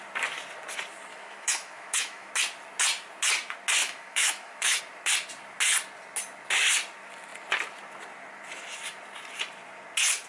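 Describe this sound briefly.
A sharpened chef's knife slicing through a printed catalogue page in a paper-cutting sharpness test.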